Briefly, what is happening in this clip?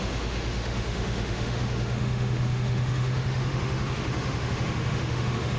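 Heavy truck's diesel engine running steadily under load, heard from inside the cab, with road and tyre noise on a wet road.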